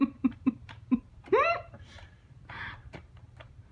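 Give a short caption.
A woman laughing in a quick run of short bursts.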